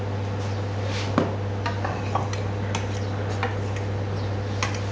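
Light clinks and scrapes of a metal palette knife against a saucepan and a steel tray while melted chocolate is spread, about seven short, separate clicks, over a steady low hum.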